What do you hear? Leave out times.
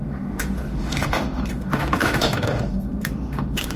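Eating sounds of seafood boil with crab legs: irregular sharp clicks, cracks and mouth smacks.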